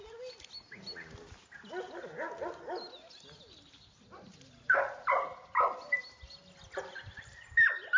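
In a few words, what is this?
dog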